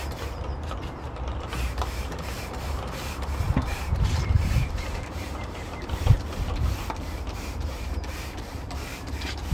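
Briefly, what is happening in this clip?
Hand-pump flit sprayer worked in quick repeated strokes, each stroke giving a short hiss of fine mist.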